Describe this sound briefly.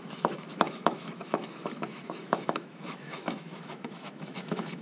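T15 Torx screws being backed out of a square-body Chevy taillight lens with a screwdriver: scattered clicks and scrapes of the driver bit and the plastic lens, coming in small clusters.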